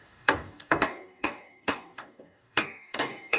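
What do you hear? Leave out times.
A hammer taps repeatedly on a riding mower's steel engine pulley, which is rust-seized on the crankshaft and has just been heated to free it. Each sharp metallic tap rings briefly. After a few single taps.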